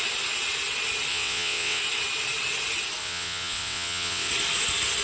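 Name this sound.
power tool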